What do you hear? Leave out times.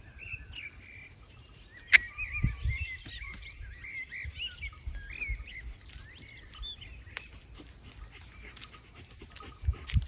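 Meadow ambience: small birds chirping faintly through a steady high-pitched whine.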